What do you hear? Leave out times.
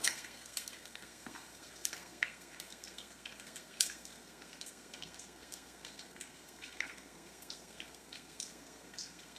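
Frozen potato smiles frying in a kadai of hot oil, crackling and sputtering.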